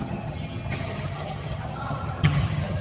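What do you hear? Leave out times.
Futsal ball being kicked and bouncing on a court floor: a dozen or so sharp thuds at irregular intervals.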